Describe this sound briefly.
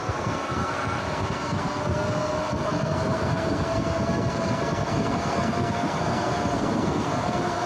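Sur-Ron X electric dirt bike's motor and drivetrain whining, the whine rising in pitch as the bike picks up speed.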